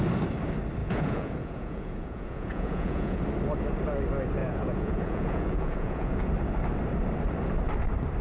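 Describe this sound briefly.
Typhoon-force wind blowing in strong gusts, buffeting the microphone, with driving rain.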